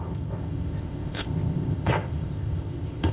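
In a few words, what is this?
rooster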